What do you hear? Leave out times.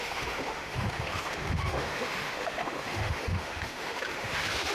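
Water washing and lapping along the hulls of a Prindle 18 catamaran under sail, with many small slaps.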